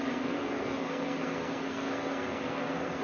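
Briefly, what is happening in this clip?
JCB crawler excavator's diesel engine and hydraulics running steadily under load while it digs and swings.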